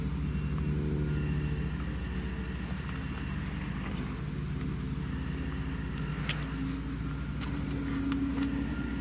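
Grimme Varitron 470 Terra Trac self-propelled potato harvester working: a steady low engine drone with machinery hum, and a few sharp clicks and rattles from the harvesting gear.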